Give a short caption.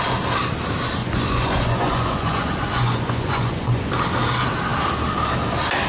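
A scoring tool drawn repeatedly along the groove of a scoreboard, scraping as it presses a score line into cardstock.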